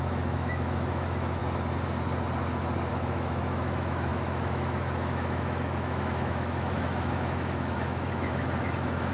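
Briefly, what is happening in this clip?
Diesel semi trucks running. First comes a steady wash of engine and road noise as a long-hood Kenworth hauling a livestock trailer moves past.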